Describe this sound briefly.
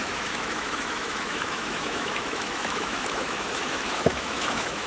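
Water rushing steadily in a field drainage ditch running high.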